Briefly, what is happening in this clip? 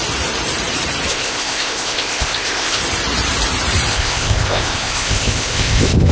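Heavy rain pouring steadily.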